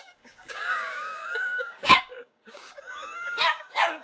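Dog barking sharply three times, with a long wavering whine about a second in and a shorter one just before the last barks.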